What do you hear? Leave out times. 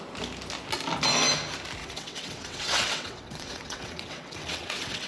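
Kitchen clatter of dishes and utensils being handled during food preparation.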